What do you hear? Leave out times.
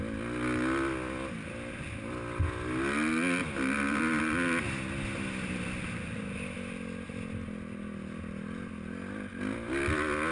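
Honda CRF150R four-stroke single-cylinder dirt bike engine being ridden hard.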